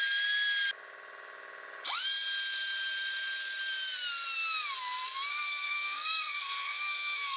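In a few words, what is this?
cutoff tool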